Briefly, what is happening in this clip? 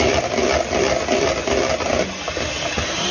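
Electric hand mixer running steadily.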